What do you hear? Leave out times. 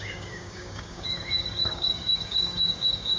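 Common kingfisher calling to its mate.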